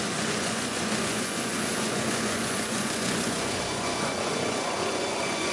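Air-ambulance helicopter running on its helipad: loud, steady rotor and turbine noise, with a thin high turbine whine that steps up in pitch about halfway through as the engines power up for lift-off.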